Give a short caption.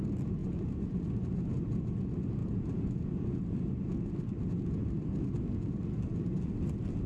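Airbus A330-300 taxiing, heard inside the cabin: a steady low rumble of the engines at taxi power and the airframe rolling, with a faint steady whine above it. The level does not rise, so no takeoff spool-up is heard.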